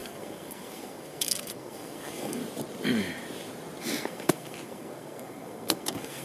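A person sniffing a few times in short bursts in the cold, with a couple of sharp small clicks.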